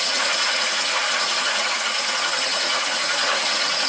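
Drill with a right-angle drive boring a twist bit up into the underside of a steel beam to widen an existing hole: a steady, loud, crunchy grinding of the bit cutting steel, with the drill motor running under load.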